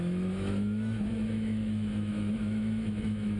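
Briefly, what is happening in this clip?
Ford RS200 Evo's turbocharged four-cylinder engine pulling hard, heard from inside the cabin. The revs climb and drop over and over as the car is driven fast through the stage.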